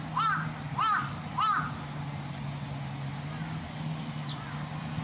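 A crow cawing four times in a steady series, about two-thirds of a second apart, each caw a harsh arched call. A few faint, short, high chirps follow near the end.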